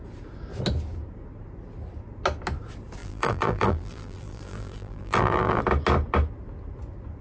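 Metal clicks and clanks from a steel bench vise being loosened, its sliding handle bar knocking, as an A/C compressor pulley is freed from the jaws. There are a few sharp knocks about three and a half seconds in and a louder rattling clank about five and a half seconds in.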